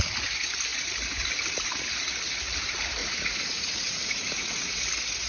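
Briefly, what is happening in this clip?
Steady trickle of running water.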